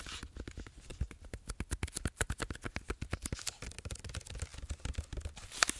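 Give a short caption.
Fingernails tapping, scratching and squeezing plastic pudding cups in their clear plastic tray, making crinkling crackles.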